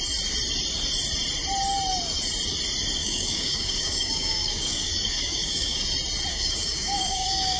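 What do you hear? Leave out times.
Crickets chirping in a steady, evenly pulsing chorus, with other insects trilling high and steady. A few short, falling owl hoots sound through it.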